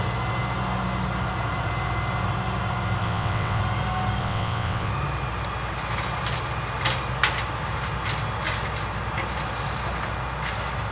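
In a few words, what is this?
traffic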